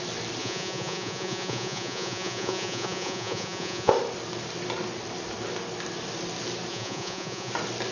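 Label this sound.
frying food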